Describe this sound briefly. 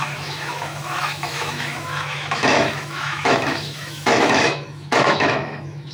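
A spatula stirring and scraping semolina as it thickens in a steel kadai.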